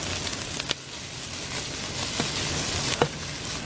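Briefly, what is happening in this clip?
Shredded meat frying in oil in a pan over a wood fire, a steady sizzle with scattered pops and crackles.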